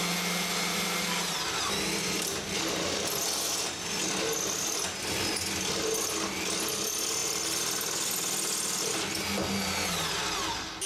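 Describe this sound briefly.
A drill press drilling into steel stock, a rough, dense cutting noise.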